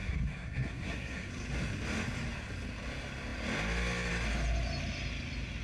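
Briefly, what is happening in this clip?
ATV engine riding under throttle, revving up and easing off in repeated surges, with the pitch rising on each burst of throttle.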